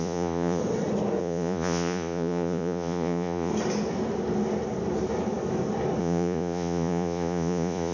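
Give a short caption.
Triple roll mill running under load, its three steel rollers turning through a white paste, giving a loud, steady mechanical running noise.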